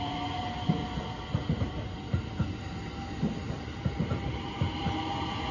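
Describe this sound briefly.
JR West 321 series electric multiple unit running past along the platform: irregular wheel knocks and clatter on the track, with a faint thin whine above.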